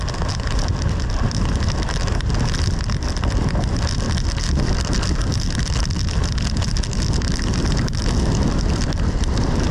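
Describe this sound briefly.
Severe thunderstorm downpour: wind-driven rain and hail beating on a vehicle, with strong gusting wind, a dense steady noise with no letup.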